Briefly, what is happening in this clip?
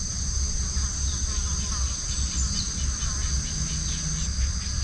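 Insects trilling steadily in a continuous high drone.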